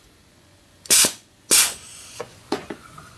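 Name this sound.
valve spring compressor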